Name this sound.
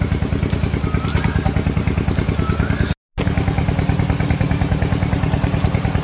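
engine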